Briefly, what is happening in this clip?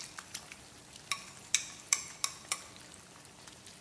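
Kitchen utensil sounds.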